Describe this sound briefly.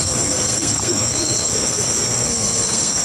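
Steady high-pitched drone of an insect chorus in forest.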